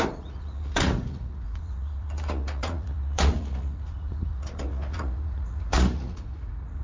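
Steel cab door of a 1966 Chevrolet C20 pickup being shut and worked: a series of knocks and latch clicks, with the loudest slams a little under a second in and again near the end. A steady low hum lies underneath.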